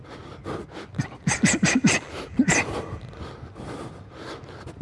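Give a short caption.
A boxer shadowboxing, breathing out in short, sharp hisses with each punch, the exhales coming in quick irregular clusters of combinations, with an occasional brief grunt.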